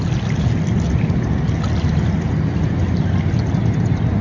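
A steady low rumbling noise with faint scattered ticks over it.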